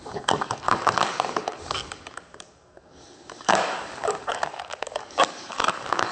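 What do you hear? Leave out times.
Clear paint protection film, softened with hot water, being peeled by hand off painted truck bodywork, crackling and crinkling as it lifts from the paint and bunches in the fingers. The film comes away cleanly without leaving adhesive.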